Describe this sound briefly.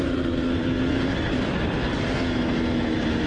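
KTM 300 two-stroke dirt bike engine running on a trail ride, its revs rising and falling with the throttle, heard close up from the bike.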